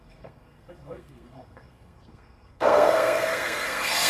體驗廚房, 埔里鎮桃米里 - Saw Bamboo
Saw Bamboo
Zoom H2n MS+XY
Nantou County, Puli Township, 桃米巷71號, 18 May 2016, 10:01